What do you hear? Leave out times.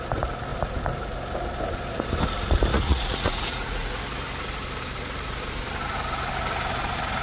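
Kia Morning's Kappa DOHC gasoline engine idling steadily, heard with the hood open.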